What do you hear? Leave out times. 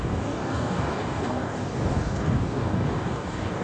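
Street traffic noise heard from a moving vehicle.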